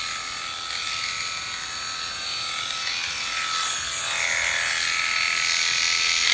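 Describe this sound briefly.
Premier One electric sheep-shearing clippers running steadily, the cutter buzzing through the wool.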